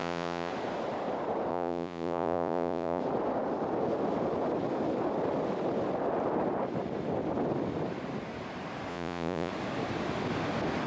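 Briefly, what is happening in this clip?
Ocean surf breaking and washing on a sandy beach, a steady rushing noise mixed with wind noise on the microphone.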